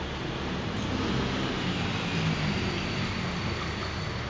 大仁街, Tamsui District - Thunderstorm coming
Thunderstorm coming
Zoom H2n Spatial audio
New Taipei City, Taiwan, June 2016